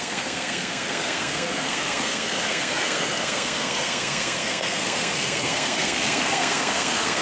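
Waterfall and the stream below it rushing over rocks: a steady rush of falling water that grows a little louder toward the end.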